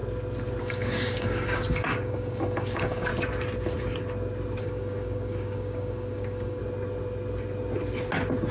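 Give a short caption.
A faint steady hum with a few light clicks and taps as multimeter test leads are picked up, handled and laid down on the workbench.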